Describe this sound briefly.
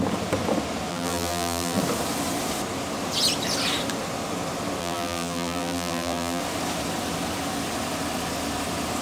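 Steady mechanical hum of kitchen machinery.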